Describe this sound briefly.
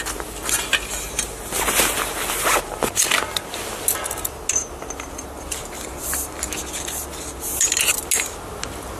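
Canvas tent being set up by hand: rustling canvas and a run of sharp clicks and scrapes as tent-pole sections are handled and fitted together.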